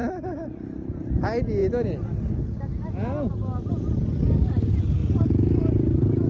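A small motorcycle engine running close by, getting louder about halfway through, under people talking.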